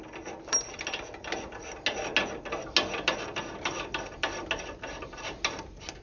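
Hand work on the RRS-2 remote racking cart's adjustment and mounting hardware: a run of irregular mechanical clicks and clatter that stops shortly before the end.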